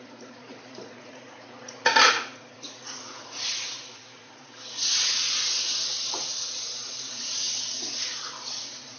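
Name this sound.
frying food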